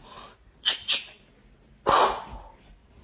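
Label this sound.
finger snapping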